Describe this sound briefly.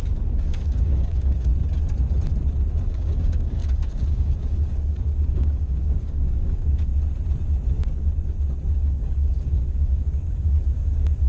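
Steady low rumble of a vehicle driving on a gravel road, heard from inside the cab, with faint scattered ticks.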